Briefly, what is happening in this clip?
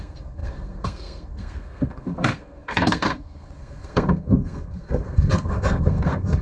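Handling noises around a car's front hood and hinge.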